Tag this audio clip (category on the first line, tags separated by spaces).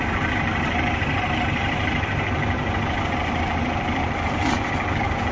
Sound effects > Vehicles
finland hervanta